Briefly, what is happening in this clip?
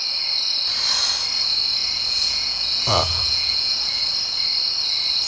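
Steady night chorus of crickets chirring.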